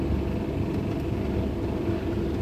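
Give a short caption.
Steady low machine hum holding a few even tones, unchanged throughout.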